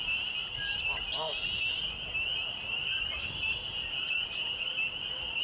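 Dense chorus of spring peepers: a steady, high-pitched wall of peeping. Red-winged blackbirds call over it, and a short lower call sounds about a second in.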